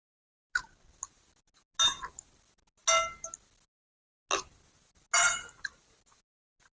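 A metal spoon and fork clinking and scraping against a plate while eating: about half a dozen short, ringing clinks spaced roughly a second apart.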